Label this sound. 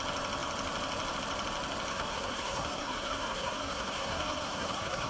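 film projector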